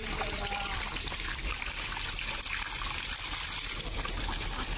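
Water gushing and splashing off a lift net as it is hauled up out of a pond, with a dense crackling patter of many small puti fish flipping in the shallow water of the net.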